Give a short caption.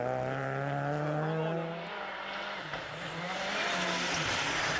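Rally car engines on a snowy forest stage. First a steady engine note that sags slightly in pitch.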